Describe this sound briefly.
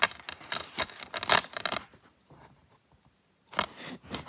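Shrink-wrapped plastic DVD case handled and turned over in the hands: crinkling and scraping of the plastic in two bouts.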